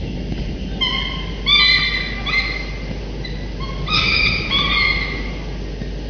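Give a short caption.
Peregrine falcon chicks begging to be fed.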